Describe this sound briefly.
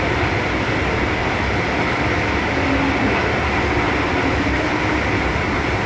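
Subway station escalator running: a steady mechanical rumble with a faint hum.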